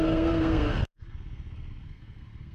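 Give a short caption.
Can-Am Maverick X3 side-by-side engine running steadily while driving a dirt track.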